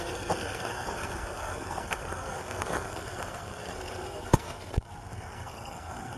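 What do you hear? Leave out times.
Razor electric scooter riding past on a dirt trail.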